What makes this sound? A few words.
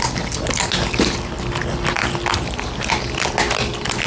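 cats eating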